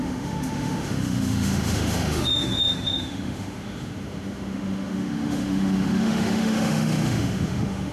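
Road vehicles passing by, their engine hum swelling and fading twice, with a brief high squeak about two and a half seconds in and a click at the very start.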